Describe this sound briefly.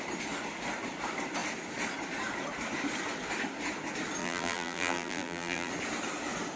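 Train running on the railway line: a steady rail rumble with a dense patter of clicks.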